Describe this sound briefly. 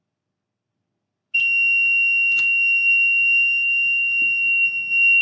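The homemade burglar alarm's round white piezo buzzer sounding.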